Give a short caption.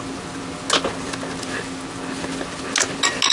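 Milling machine drilling through a small aluminium block with a twist drill: after a few light clicks.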